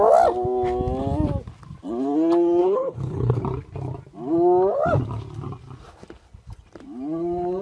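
Hyena giving four rising, whoop-like calls, each about a second long and spaced a couple of seconds apart, with a low growl between the second and third.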